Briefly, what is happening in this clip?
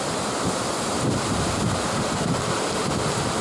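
Steady rushing wind.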